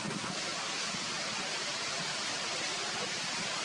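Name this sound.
ambient noise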